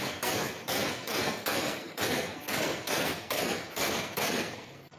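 A rifle fired into the air in steady single shots, about two and a half a second, some dozen in all, with a short pause just before the end.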